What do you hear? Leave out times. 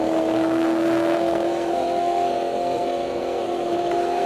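Ford 289 Windsor V8 of a 1964 Mustang race car heard from inside the cabin at racing speed.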